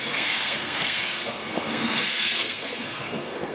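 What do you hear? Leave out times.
Passenger trains moving slowly along a platform: a Northern Sprinter diesel unit pulls out and an Avanti West Coast train rolls in. The wheels squeal in a steady high tone through most of it and click over rail joints.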